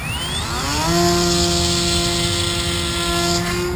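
RC model airplane's motor and propeller spinning up, a whine rising in pitch over about a second, then running at a steady pitch and cutting off just before the end.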